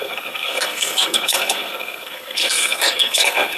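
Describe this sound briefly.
Paper pages of a softcover lyric booklet being turned by hand one after another.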